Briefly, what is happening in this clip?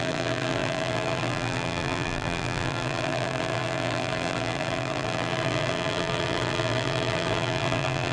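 Custom 48-volt electric motor on a converted 35 hp Evinrude outboard running at speed with a steady hum and whine.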